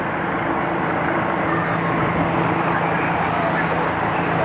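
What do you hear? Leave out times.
Heavy truck engine running steadily at idle, a constant low hum over a background rumble.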